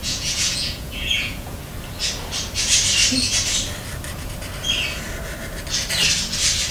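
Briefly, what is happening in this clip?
Broad-tip felt marker drawing strokes on paper: a series of faint, scratchy squeaks, one per stroke.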